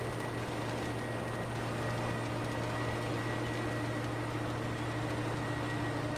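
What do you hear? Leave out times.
Diesel engines of a Dewulf Kwatro self-propelled potato harvester and its tractors running steadily under load.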